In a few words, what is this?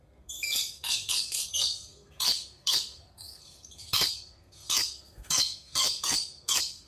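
parrot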